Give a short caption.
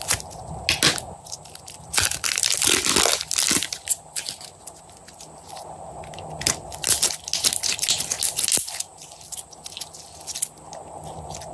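Slime squeezed out of a plastic piping bag and worked by hand: bursts of crinkling plastic and crackly, sticky squishing, several times with quiet stretches between.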